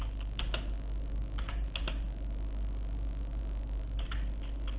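Computer keyboard keys being typed in short clusters of a few keystrokes, with pauses between, over a steady low hum.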